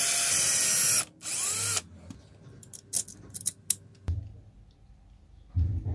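Cordless drill spinning up with a rising whine and drilling a small hole through an aluminium bracket: one burst of about two seconds, then a short second burst. Light metal clicks and taps follow as small parts are handled.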